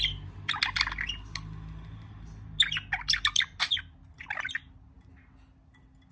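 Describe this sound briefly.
Budgerigar chirping and squawking in short, sharp calls scattered at irregular intervals.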